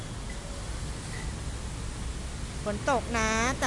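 Steady hiss of light rain and traffic on a wet street. A woman starts talking near the end.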